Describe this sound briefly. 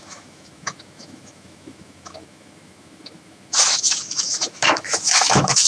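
Paper and card rustling and crinkling as a handmade booklet is handled and opened, in two stretches.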